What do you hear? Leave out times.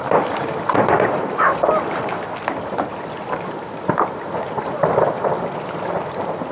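Distant fireworks shells bursting over a harbour: about a dozen sharp bangs at irregular intervals, some in quick pairs, with a thunder-like echo.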